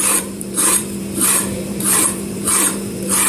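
Fork tines scraped lengthwise along the skin of a raw zucchini to score it, a short rasping stroke repeated about every two-thirds of a second, six or so times.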